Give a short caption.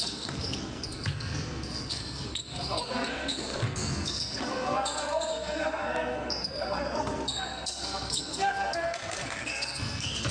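Basketball game sounds in a gymnasium: a ball bouncing on the hardwood floor in repeated sharp knocks, with players' voices calling out, all echoing in the large hall.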